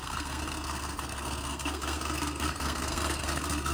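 Truck engine running steadily on a chassis dyno, a deep, even drone that does not rise or fall.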